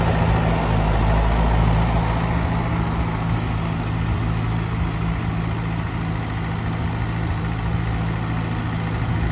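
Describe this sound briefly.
Ferguson TEF-20 tractor's four-cylinder diesel engine running steadily at low speed while it is driven.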